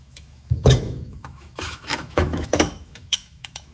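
Chrome steel hand tools being handled: a loud clunk about a second in as a ratchet is set down, then lighter metallic clicks and clinks as tools are picked from a plastic socket case.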